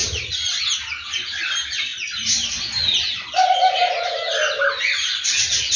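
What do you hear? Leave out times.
Brood of chicks peeping continuously in rapid, high-pitched chirps. A few lower, drawn-out calls rise and fall beneath them.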